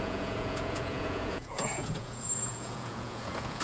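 John Deere 6420 tractor's diesel engine running as it pulls in. About halfway through it drops to a lower, steady idle, and a sharp click near the end comes as the cab door opens.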